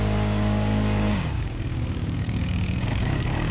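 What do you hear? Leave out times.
Off-road vehicle engine running under changing throttle, its pitch rising and falling repeatedly.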